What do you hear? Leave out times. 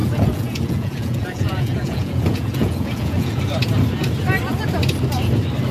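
A steady low rumble, with several voices talking and calling over it.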